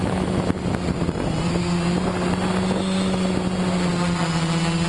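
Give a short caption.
FPV quadcopter's motors and propellers buzzing, heard from the onboard camera, the pitch shifting as the throttle changes.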